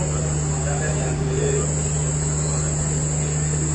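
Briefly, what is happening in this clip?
Crickets trilling steadily on one continuous high note, over a low steady hum, with faint distant voices now and then.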